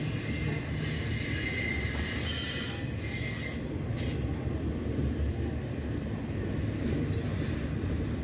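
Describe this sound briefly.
Double-stack intermodal freight train's container well cars rolling past at a steady pace: a continuous low rumble of steel wheels on the rails with a hiss above it that swells and fades.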